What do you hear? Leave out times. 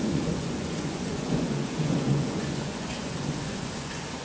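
Heavy rain falling steadily in a thunderstorm, with thunder rolling in four low, slow swells.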